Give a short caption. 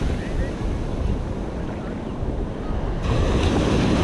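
Ocean surf breaking and washing up the beach, a steady rushing of waves, mixed with wind buffeting the microphone.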